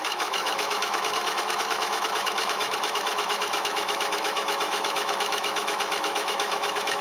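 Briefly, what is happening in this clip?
Singer Merritt 1802 electric sewing machine stitching fabric.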